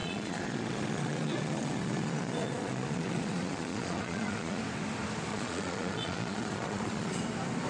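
Steady street traffic: cars and motorcycles passing on a busy road, a continuous mix of engine hum and tyre noise.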